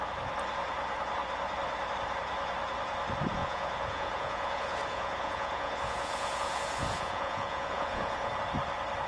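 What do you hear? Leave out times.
AŽD 71 level crossing warning bells ringing steadily and without a break, the crossing's signal that a train is due while the red lights flash and the barriers are down.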